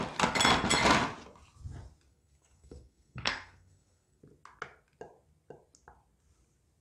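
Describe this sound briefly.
Plastic parts bags crinkling as they are opened and handled, with metal fork bushings clinking and knocking into a plastic tub.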